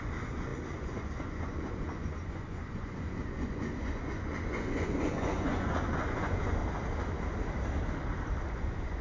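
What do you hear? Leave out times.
Freight cars of a mixed freight train rolling past close by: a steady rumble of steel wheels on rail.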